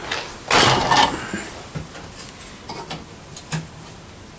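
Handling noises on a workbench: a loud clunk about a second in as a cordless drill is moved aside, then light clicks and one sharp click near the end while the clamp knob of a small vise is tightened on a copper wire.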